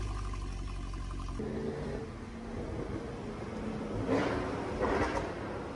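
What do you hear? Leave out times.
Mercedes W204 C63 AMG's 6.2-litre M156 V8, heard from inside the cabin through an X-pipe in place of the secondary catalytic converters with the resonator deleted. It idles with a steady burble.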